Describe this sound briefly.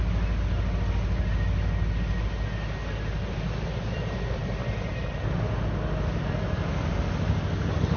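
Motorboat engine running steadily while underway, a low rumble mixed with water and wind noise.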